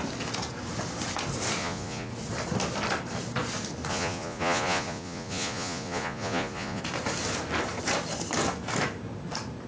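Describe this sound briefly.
Computer keyboard being typed on in irregular spurts of light clicks.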